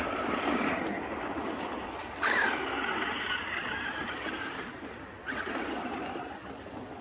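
Electric RC short-course truck with a Tacon 3660 3500kv brushless motor running over sand and gravel, motor and tyre noise with two sudden bursts of throttle about two and five seconds in, then fading as it drives away.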